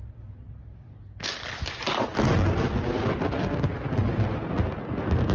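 A close thunderclap breaks out suddenly about one and a half seconds in, with sharp cracks, then rolls on as a long, loud rumble.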